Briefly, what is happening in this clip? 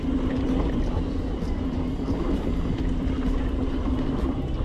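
Mountain bike rolling fast over a rough dirt trail: a steady rumble of the tyres with constant rattling and clatter from the bike.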